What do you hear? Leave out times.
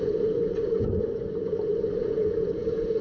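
Swimming pool heard from underwater: a steady hum, with a few dull knocks from the players struggling in the water.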